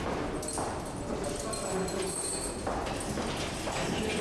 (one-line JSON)
{"title": "dans les couloir de la prison", "description": "enregistré lors du film Fleur de sel darnaud selignac", "latitude": "46.21", "longitude": "-1.36", "altitude": "8", "timezone": "Europe/Berlin"}